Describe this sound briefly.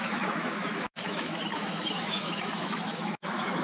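Many small birds chirping and calling over a steady background hiss.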